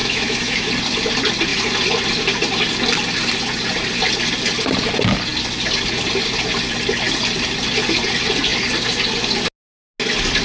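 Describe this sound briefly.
A steady hiss like running water, with three sharp knocks spread through it.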